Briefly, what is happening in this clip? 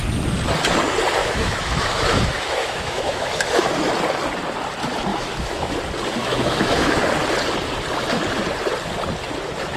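Choppy water lapping and splashing against shoreline rocks.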